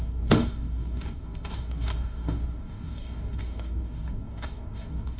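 Trading cards being slipped into plastic penny sleeves: scattered light clicks and plastic rustles, with one sharper tap a little under half a second in, over a steady low hum.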